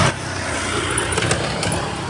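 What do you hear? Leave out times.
Street ambience.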